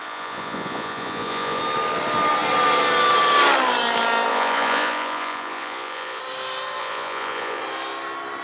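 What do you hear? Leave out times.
Align T-Rex 700 nitro RC helicopter in aerobatic flight: its glow engine and rotor whine rise and fall in pitch as it swoops and flips.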